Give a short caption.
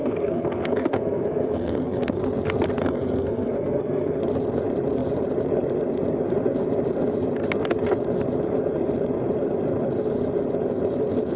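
Road bicycle rolling along a rough country lane, heard through a bike-mounted camera as a steady, muffled rumble of tyre and road vibration and wind, with a few sharp clicks scattered through it.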